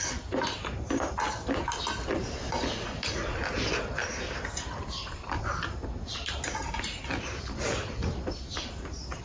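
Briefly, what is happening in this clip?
Eating sounds: chewing with irregular small mouth clicks and smacks, and a metal fork now and then tapping and scraping a plate.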